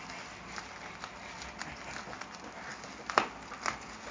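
Bubble wrap being handled and cut with small spring snips: faint plastic crinkling with scattered light clicks, and two sharper snips about three and three and a half seconds in.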